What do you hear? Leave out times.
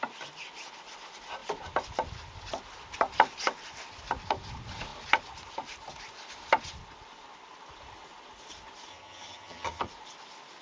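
Paintbrush strokes rubbing and tapping on a wooden pole railing, with irregular light clicks and knocks.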